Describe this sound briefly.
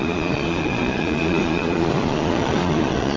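New York City subway trains in a station: a train runs loudly.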